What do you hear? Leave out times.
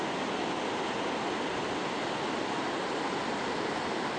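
Ocean surf breaking and washing toward the shore: a steady, unbroken rush of water.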